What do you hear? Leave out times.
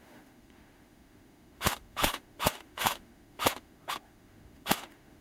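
Airsoft gunfire in semi-automatic.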